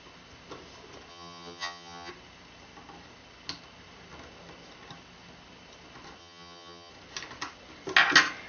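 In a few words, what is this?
loom pegs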